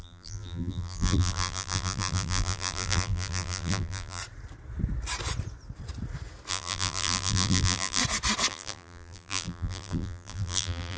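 Dry branches and twigs being snapped and broken by hand, the wood cracking and rubbing in quick runs of crackles, over a low rumble.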